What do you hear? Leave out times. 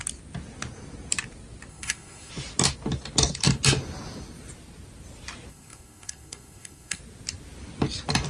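Plastic Lego plates and bricks being handled and pressed onto studs: scattered light clicks.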